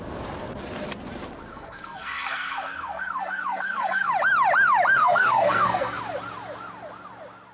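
Police siren in a fast yelp, its pitch sweeping up and down about three times a second. It grows louder to a peak about five and a half seconds in, then fades out.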